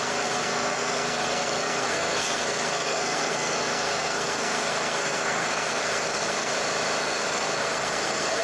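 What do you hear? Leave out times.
New York City subway train standing at the platform, its ventilation and auxiliary equipment giving a steady hum in the station.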